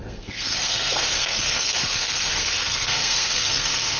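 Leafy-greens fritter batter dropped into hot oil in a kadai starts sizzling about half a second in, a steady sizzle with scattered small crackles as the fritters fry.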